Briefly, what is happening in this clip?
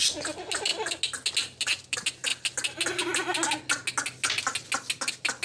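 Goat bleating in short wavering calls, among many sharp clicks and small high chirps.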